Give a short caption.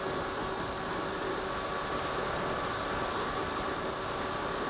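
AXN Floater Jet RC foam plane in flight: wind rushing over the microphone, with the steady whine of its electric motor and propeller.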